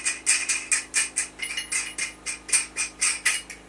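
A steel nut being spun by hand onto a 3/8-inch bolt through the bottom of a frying pan, the metal parts and washers clicking and scraping against each other. It makes a quick series of small clicks, about four a second, that stops shortly before the end.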